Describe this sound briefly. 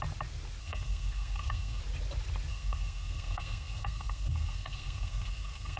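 Water lapping against a small aluminium boat's hull: a low rumble with many irregular sharp knocks and clicks.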